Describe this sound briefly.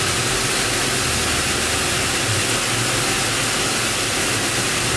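Haas VF-4SS CNC vertical mill running, a steady hiss over a low, wavering machine hum.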